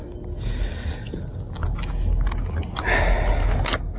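Rustling and scraping handling noise close to the microphone, with a few sharp clicks and a louder rush of noise about three seconds in.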